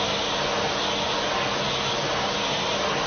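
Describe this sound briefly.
Vacuum cleaner running steadily, a constant rushing hiss over an even motor hum, its hose nozzle drawing air over a duck's feathers.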